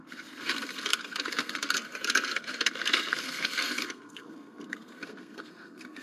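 Paper takeout bag rustling and crinkling as a sandwich box is pulled out of it, a dense crackle of many quick clicks lasting about four seconds, then a few lighter handling clicks.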